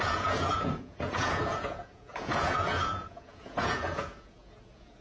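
Refrigerator door and the things in it rattling and knocking in four loud bursts about a second apart, as a cat clambers on top of the open door.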